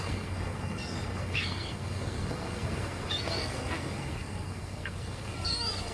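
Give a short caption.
Sea ambience.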